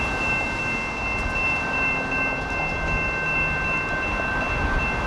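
Railroad grade-crossing warning bell ringing steadily at an activated crossing. Under it runs a continuous noisy rumble from the approaching light-rail train.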